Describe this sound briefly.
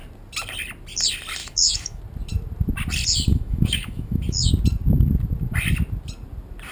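Common starlings squabbling as they feed, giving a rapid run of short harsh squawks and clicks mixed with a few whistled notes.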